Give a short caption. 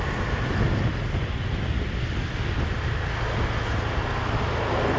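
Steady low engine rumble and road noise from a vehicle driving along a town street, with wind buffeting the microphone.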